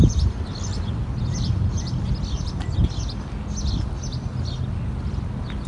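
Small birds chirping over and over in short, high notes, over a steady low rumble with a few dull thumps.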